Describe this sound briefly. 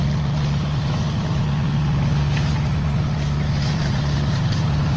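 New Holland TCE 50 tractor engine running steadily in the distance while it drives a flail mower through weeds.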